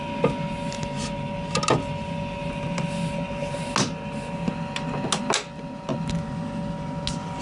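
A hand clicking and knocking against a front-loading washing machine's rubber door seal and drum: a few sharp clicks, the loudest about three and a half seconds in. Under them runs a steady machine hum with two fixed whining tones.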